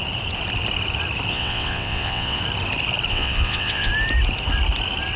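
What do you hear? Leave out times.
Wetland ambience: a steady high-pitched trilling chorus.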